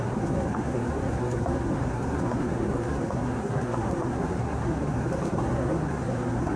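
Light fingertip taps on a tablet touchscreen, about eight faint clicks at uneven intervals, over a steady low background hum.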